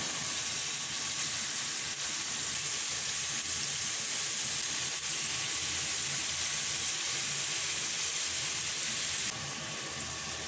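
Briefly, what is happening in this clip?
Masala frying in oil in a pan.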